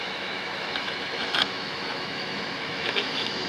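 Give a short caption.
Twin rear-engined business jet's turbofans spooling up for the takeoff roll.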